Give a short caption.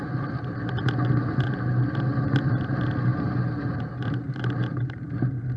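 Mountain bike rolling along a leaf-covered dirt track, heard from a camera mounted on the bike: a steady low rumble of tyres and frame, with frequent small clicks and rattles.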